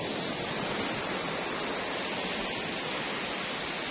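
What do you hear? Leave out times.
Waves breaking and washing up a beach.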